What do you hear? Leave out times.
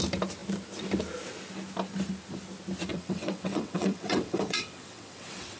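A screwdriver and hands working on a metal LED floodlight housing while it is taken apart.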